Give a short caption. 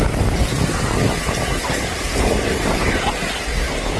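Wind buffeting the microphone over the low rumble of a Norfolk Southern diesel freight locomotive creeping slowly toward the camera.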